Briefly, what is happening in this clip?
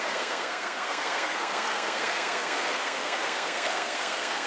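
Water rushing steadily down an artificial white-water rapids channel, an even churning hiss with no breaks.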